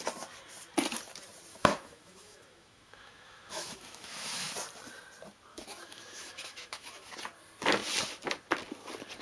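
Paper instruction sheets and a glossy brochure rustling and sliding as they are handled, in short irregular bursts, with a sharp click about one and a half seconds in.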